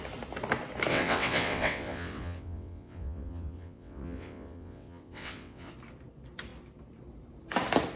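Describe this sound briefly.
Tortilla-chip nachos being served onto paper plates: crisp crackling and scraping of the chips in three bursts.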